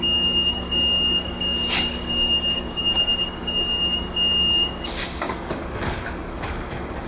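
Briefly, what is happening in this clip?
Metrolink bilevel passenger train idling at the platform with a steady low hum.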